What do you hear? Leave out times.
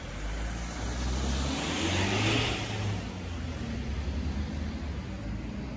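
City street traffic.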